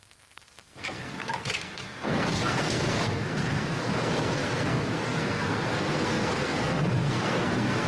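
A few sharp knocks and clatters, then a steady loud rushing noise that sets in suddenly just under two and a half seconds in.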